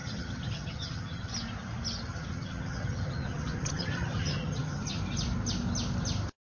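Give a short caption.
Small songbirds giving short, high chirps in quick runs, over a steady low background rumble.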